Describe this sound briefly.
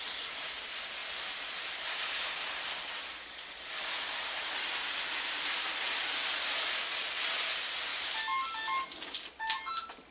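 Garden hose spray nozzle spraying a jet of water.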